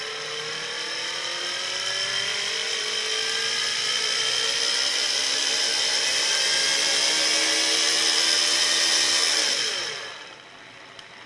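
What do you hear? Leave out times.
Small DC electric motor spinning the pulleys, belt and fan of a 1:6 scale 426 Hemi model engine.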